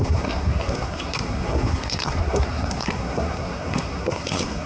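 A person drinking from a can, with faint gulps and small mouth clicks scattered through.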